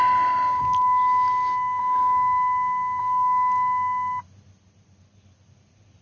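Instrument cluster chime of a 2008 Dodge Ram with the key on and the 6.7 Cummins not yet running: one steady high beep with a faint tick about every second, cutting off suddenly a little over four seconds in.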